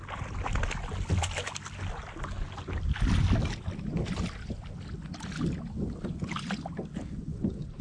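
Wind buffeting the microphone while a hooked bass thrashes and splashes at the surface beside a kayak. The loudest splash comes about three seconds in.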